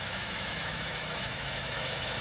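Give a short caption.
Steam traction engine working hard under load for the spark show, its exhaust making a steady loud noise as the stack throws sparks, with voices mixed in.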